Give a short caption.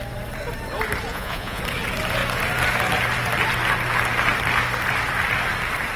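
Audience applauding.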